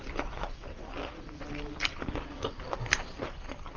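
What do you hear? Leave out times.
Close-miked crunching and chewing of crispy deep-fried chicken feet, with sharp irregular cracks between softer chewing.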